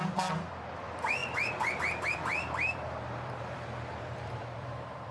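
Heavy truck running along a highway: a steady low engine drone with road noise. Short repeated pitched tones end about half a second in, and about one and a half seconds in there are six quick rising chirps.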